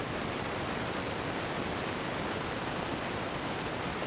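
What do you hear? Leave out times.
Steady, even rushing noise with no bangs or bursts in it.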